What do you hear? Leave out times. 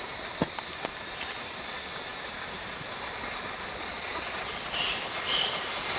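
Forest ambience: a steady high-pitched hiss of insects.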